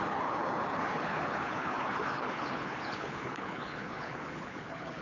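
Steady outdoor background noise that slowly fades, with a few faint bird chirps and a single sharp tick partway through.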